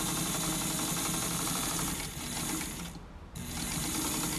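1958 Windsor straight-stitch sewing machine, a Brother-built Singer 15-class clone with an oscillating hook, stitching through cotton and running steadily. After about two seconds it slows, stops briefly, then runs again for about a second before stopping near the end.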